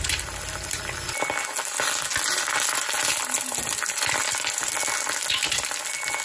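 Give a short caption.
An egg frying in a preheated IKEA Sensuell stainless steel pan.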